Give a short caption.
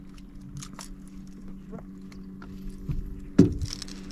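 Honda 30 hp four-stroke outboard running steadily at low trolling speed, a low even hum.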